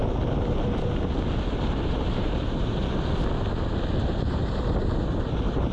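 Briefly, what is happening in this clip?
Steady wind rumble on the microphone and tyre noise on packed dirt as an Onewheel GT-S electric board rides fast.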